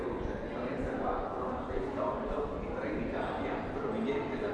Soundscapes > Urban
People Chatting while waiting for the Train from Venice to Verona
People chatting at the Padova train station while waiting for the train
chatting, city, field-recording, people, platform, rail, railway, railway-station, station, street, train, train-station, urban, voices